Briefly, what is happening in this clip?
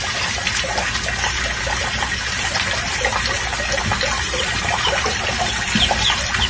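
Water running from a kitchen faucet's spray head into a filled sink, with ducklings giving repeated short, high peeps over it.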